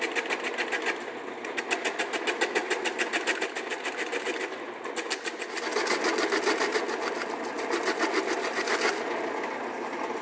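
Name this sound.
lathe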